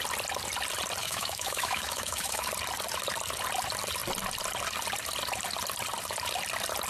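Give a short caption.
Small forest stream splashing over rocks in a low cascade into a pool: a steady trickling and splashing of running water.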